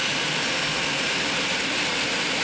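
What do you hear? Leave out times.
Jet airliner engines running: a loud, even rush of engine noise that holds steady with no rise or fall.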